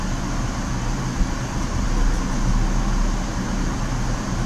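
Steady low background hum with an even hiss.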